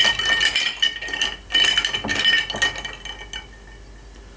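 Ice cubes clinking and rattling against a drinking glass as the drink is stirred with a finger, ringing glassy clinks that stop about three and a half seconds in.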